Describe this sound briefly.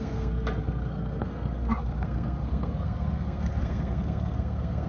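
Engine of a small self-loading concrete mixer truck running steadily while its loading bucket works a gravel pile and lifts.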